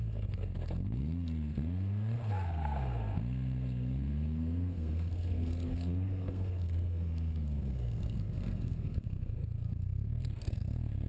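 Open Seven-style sports car's engine, heard close through its side exhaust, revving up and dropping back again and again as the car is driven hard through a coned autocross course; the pitch holds steady for a few seconds mid-way before climbing once more near the end. Wind and road noise run underneath.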